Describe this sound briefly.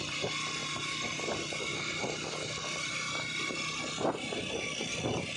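Motorcycle engine running steadily while riding, a constant low hum mixed with rushing wind noise on the microphone.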